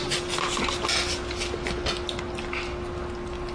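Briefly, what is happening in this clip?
Tableware and crab shells being handled during a seafood-boil meal.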